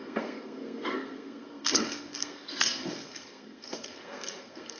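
A kitten batting a feathered ball toy on a tiled floor: irregular clicks and clatters as the toy knocks on the tiles, with two sharp knocks about two and three seconds in.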